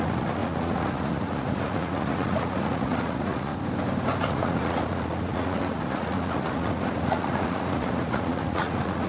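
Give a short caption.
A Harley-Davidson V-twin cruising steadily at highway speed, heard as a low, even drone under constant wind rush and road noise at a handlebar-mounted camera.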